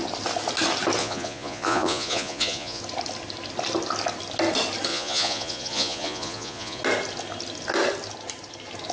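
Steel ladle stirring watery mutton gravy in a stainless-steel pot, with irregular knocks and scrapes of metal against the pot's sides and bottom.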